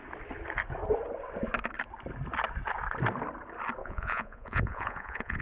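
Pool water heard with the microphone underwater: muffled gurgling and churning, with irregular splashy surges from a child kicking and paddling close by.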